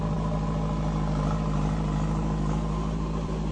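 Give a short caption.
Diesel engines running steadily as a JCB 3DX backhoe loader loads soil into a tractor trolley, with the tractor standing alongside. There are a few faint knocks as the soil is dumped.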